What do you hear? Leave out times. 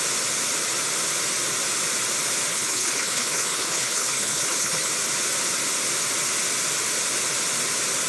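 River rapids rushing steadily: a constant hiss of whitewater, strongest in the high range and unchanging throughout.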